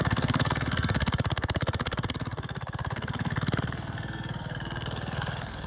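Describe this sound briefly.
BCS 622 two-wheel mower's Ruggerini RF 90 single-cylinder diesel engine running under way.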